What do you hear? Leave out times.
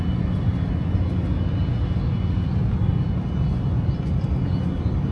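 Steady low rumble of outdoor urban background noise.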